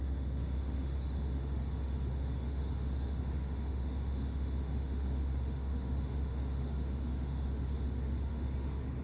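Diesel engine of a Grove RT60 rough-terrain crane running steadily with a heavy low hum while the crane holds a suspended boat. The sound drops off sharply near the end.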